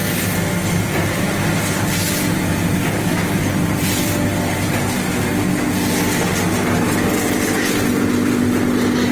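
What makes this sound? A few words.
saddle stitcher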